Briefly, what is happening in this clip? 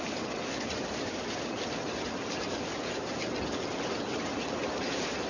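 Steady rain.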